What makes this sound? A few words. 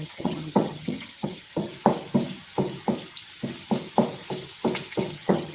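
frying pan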